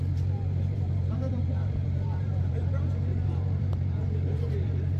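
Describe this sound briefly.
Scattered voices of kabaddi players and spectators over a steady low hum, with a few short sharp knocks or claps.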